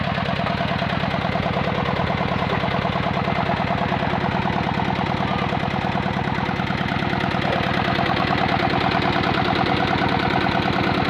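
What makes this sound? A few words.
diesel engine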